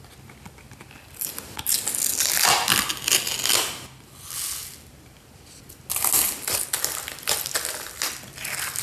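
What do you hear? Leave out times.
Slime packed with foam beads and plastic add-ins being squished and folded by hand: crinkling and sticky crackling with many small pops.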